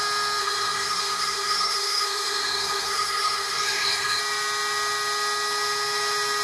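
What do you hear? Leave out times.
DeWalt compact router on a Maker Made M2 hanging CNC's sled, running at speed while it cuts plywood: a steady high-pitched whine with several held tones and no breaks.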